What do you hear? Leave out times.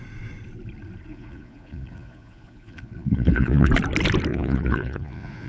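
Scuba breathing through a regulator underwater: a soft hiss on each breath in.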